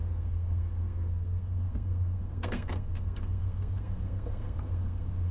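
Boat's outboard motor running steadily underway, a low drone heard from inside the pilot house. About two and a half seconds in comes a short cluster of clicks and knocks from the cabin door being handled.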